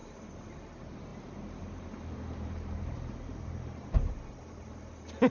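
A low hum that swells over a few seconds, then a single sharp thud about four seconds in, like a car door shutting.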